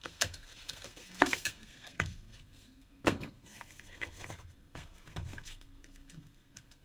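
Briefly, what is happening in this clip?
Packaging on a trading-card hobby box being torn and crinkled as the box is unwrapped and opened, with scratchy rustling and sharp taps of cardboard being handled.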